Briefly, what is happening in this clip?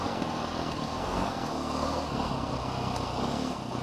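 Dirt bike engine ridden hard along a trail, its pitch rising and falling over and over with throttle and gear changes.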